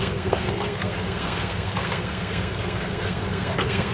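Steady low rumble with wind and water noise, as heard from a boat under way on open water, with a few faint splashes.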